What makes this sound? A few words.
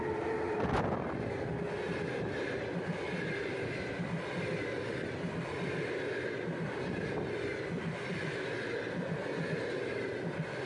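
passenger train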